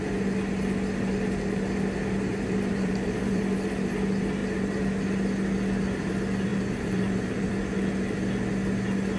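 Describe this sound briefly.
Steady, unchanging machine hum with a strong low tone, like a motor or engine running at constant speed.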